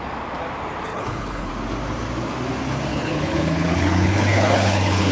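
City bus engine running amid street noise. From about a second in, its low note climbs and grows louder as the bus pulls away from the stop, then cuts off suddenly near the end.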